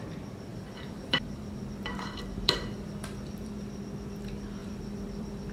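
A metal spoon clinks and scrapes against a glazed clay plate of halwa: a handful of light, separate clicks, the sharpest about two and a half seconds in, over a faint steady hum.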